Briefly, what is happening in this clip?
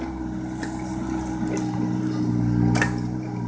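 John Deere 17D mini excavator's diesel engine running steadily under hydraulic load as the machine digs, its pitch shifting slightly.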